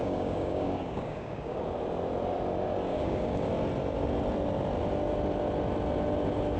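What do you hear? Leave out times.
Honda PCX 125 scooter's single-cylinder four-stroke engine running while riding, with wind and road noise. It eases off and picks up again several times.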